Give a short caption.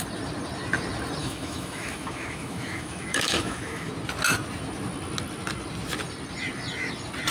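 Small plastic toy kitchen pieces being handled and set down on a hard tabletop.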